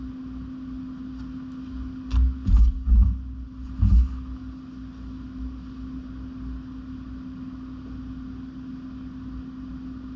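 A steady low hum, with four dull low thumps close together about two to four seconds in.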